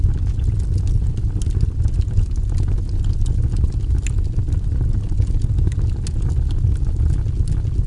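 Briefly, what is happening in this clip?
Wood logs burning in an open fireplace: a steady low rush of flame with frequent irregular sharp crackles and pops.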